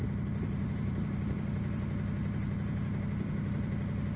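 An engine idling steadily, a low even hum with a fine regular pulse.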